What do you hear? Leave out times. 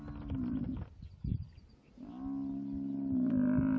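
African buffalo bellowing in distress while hyenas eat it alive: two long, level moans.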